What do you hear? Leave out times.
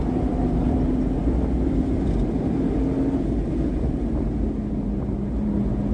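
Porsche Boxster S engine with a modified exhaust running hard on a race track. Its pitch climbs in repeated pulls, each broken off by a gear change, with stretches of steady running between, over a constant low rumble.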